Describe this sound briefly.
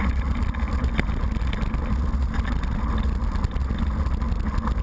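Steady low rumble of wind and trail vibration from a mountain bike riding a rough gravel and mud track, picked up by a bike-mounted GoPro HD 960, with a few sharp knocks from bumps in the track.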